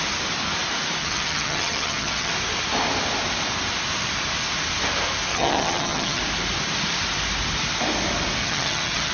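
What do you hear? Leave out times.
Steady hiss of shipyard workshop noise, with a few scattered metal knocks and clanks.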